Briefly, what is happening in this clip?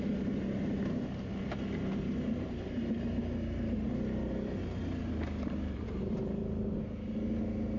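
Can-Am Renegade 800 quad's V-twin engine running loud and close at a fairly steady cruising speed, with only small rises and falls in engine speed.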